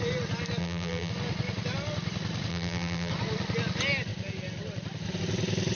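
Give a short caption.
Four-wheeler (ATV) engine running steadily at low speed. A few brief shouts or calls break in.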